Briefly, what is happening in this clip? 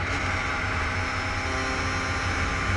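Dirt bike engine pulling hard at speed, its pitch climbing through each gear and dropping at each shift, under heavy wind rumble on the microphone.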